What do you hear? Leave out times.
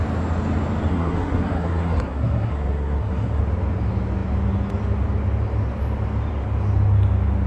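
Steady low rumble with a low hum throughout.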